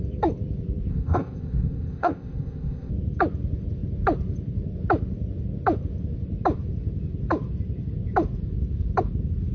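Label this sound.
watercock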